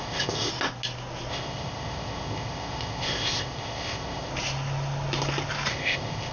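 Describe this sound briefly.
Paper and a clear plastic sheet being handled on a cutting mat: faint rustling and shuffling.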